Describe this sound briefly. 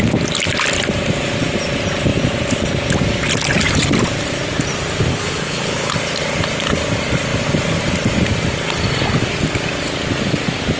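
Lake water sloshing and splashing around a wading fisherman as he works fish out of a net.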